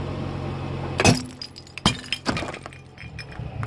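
A glazed ceramic duck figurine cracking and shattering under a car tyre, with the loudest crash about a second in, a second crack a moment later and shards clinking after. A car engine idles steadily underneath.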